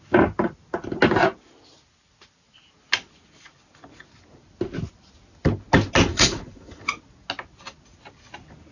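Scattered clicks and knocks of a tool and metal parts being worked into the folding-pedal hinge of a Veteran Sherman S electric unicycle, with a cluster of sharper, louder knocks about five and a half seconds in.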